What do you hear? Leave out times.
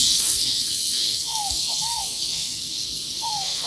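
A steady, high, hissing chorus of insects.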